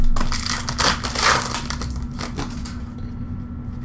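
Foil trading-card pack wrapper crinkling and tearing as it is handled and ripped open, loudest about a second in and fading out before the end.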